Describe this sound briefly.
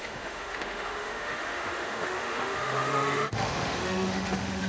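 Van engine running.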